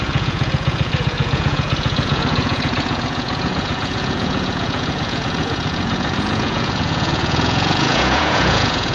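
Yamaha Mio Sporty scooter's 160cc single-cylinder engine running through an MTRT Evo Silent power pipe exhaust. It starts with a fast, even pulsing that smooths out into a steadier, slightly louder run above idle. A brief louder rush comes about eight seconds in.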